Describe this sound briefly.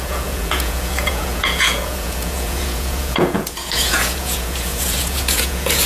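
A hand wire whisk clinking, knocking and scraping against the mixing bowl as flour is whisked into a creamed butter cake batter, with scattered knocks of utensils on the bowl. A steady low hum runs underneath.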